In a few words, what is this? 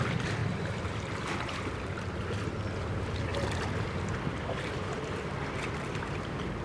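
wind and water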